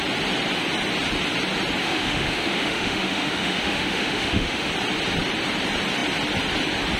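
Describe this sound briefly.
A steady, even rushing noise with no pitch.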